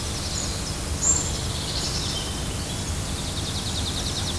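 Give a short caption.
Birds singing, with repeated short high chirps and trills, over a loud steady rushing hiss.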